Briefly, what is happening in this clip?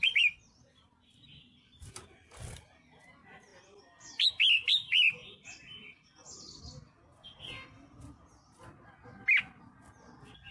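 Red-whiskered bulbul calling.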